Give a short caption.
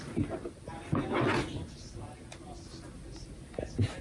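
Fabric scissors cutting scrap cloth and the cloth being handled: a few scattered faint snips and rustles.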